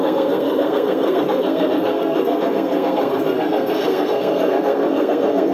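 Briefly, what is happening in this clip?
An LGB G-scale model train running on the layout, with a steady engine-like drone and a few faint clicks.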